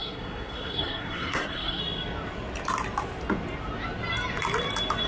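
Spoon stirring a thin yogurt and gram-flour batter in a mixing bowl, with wet squishing and a few scattered clicks of metal against the bowl.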